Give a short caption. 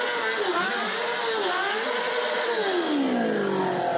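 Sport motorcycle engine being revved hard and let fall again and again under stunt riding.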